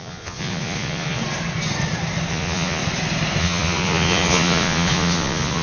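A motor vehicle's engine runs as it passes on the street. It starts under half a second in, grows louder to a peak about two-thirds of the way through, then eases off.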